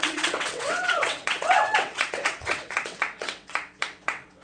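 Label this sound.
applause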